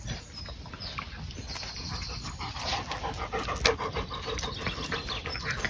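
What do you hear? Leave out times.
Puppies panting faintly while play-wrestling, with a few soft knocks.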